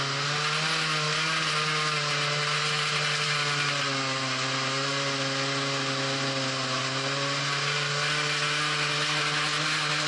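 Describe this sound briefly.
Chainsaw mounted in an Alaskan chainsaw mill running at full throttle under load, ripping lengthwise through a log.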